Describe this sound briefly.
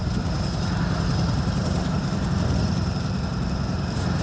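Scania 164L's 16-litre V8 diesel with an open exhaust pipe, heard from inside the cab while driving at low speed: a deep, steady engine note that dips briefly a couple of times. A thin high whistle rises and falls above it.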